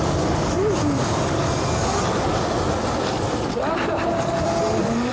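Loud, steady wind rushing and buffeting over an action-camera microphone while riding an e-bike. A voice is faintly heard under it from about three and a half seconds in.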